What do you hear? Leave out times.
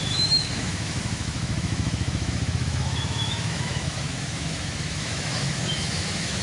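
Motorcycle and car traffic moving through a flooded street in heavy rain.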